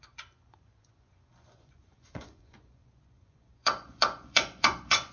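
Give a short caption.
Hammer striking a 1/8-inch punch held against the factory rivet that fixes a front brake rotor to its hub, knocking off the rivet head. A few light clicks and a knock come first.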